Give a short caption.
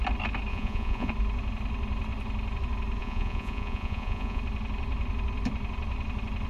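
Side-by-side UTV engine idling steadily.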